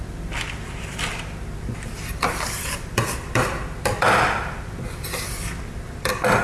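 Handling sounds on a kitchen bench while bread dough is shaped: a couple of soft rubbing sounds, then a series of sharp knocks, the loudest a little past halfway, dying away briefly after it.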